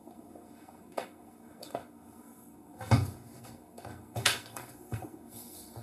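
Plastic clicks and knocks from a small vacuum cleaner's housing being handled, turned and set down on a wooden workbench, with a sharp knock about two and a half seconds in and a few lighter ones after.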